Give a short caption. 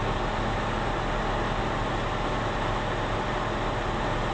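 Steady cabin drone of a single-engine propeller plane's piston engine and propeller in cruise descent, heard from inside the cockpit, even and unbroken with a faint steady hum.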